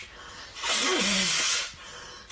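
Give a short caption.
A person blowing his nose hard into a tissue.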